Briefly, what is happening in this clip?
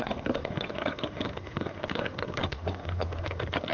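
Scattered clicks, scrapes and rustling of gloved hands and tools working inside an outdoor breaker panel while a 20 amp GFCI breaker is swapped out.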